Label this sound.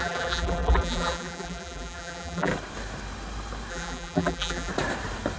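car interior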